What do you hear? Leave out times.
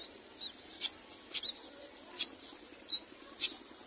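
Myna nestlings begging for food.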